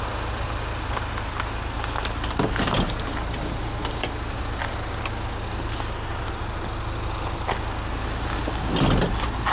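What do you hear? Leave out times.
Scattered clicks and knocks, some in close pairs, from a car's interior fittings being handled, over a steady low hum.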